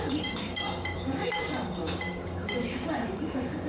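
Metal spoons clinking against a plate as the food is scooped up: a dozen or so short, sharp clinks at irregular intervals.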